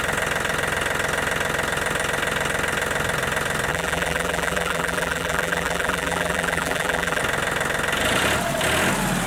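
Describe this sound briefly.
John Deere 3720 compact tractor's Yanmar diesel engine running steadily with a knocking diesel clatter.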